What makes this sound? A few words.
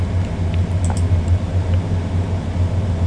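computer mouse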